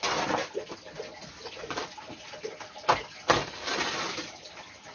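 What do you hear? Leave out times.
Lovebirds moving about a wire cage floor: irregular clicks, taps and short scuffling bursts, with a few brief high chirps.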